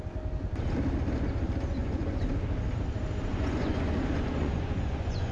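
Motorcycle riding along a road: steady engine noise mixed with wind rush. The sound cuts out for a moment near the end.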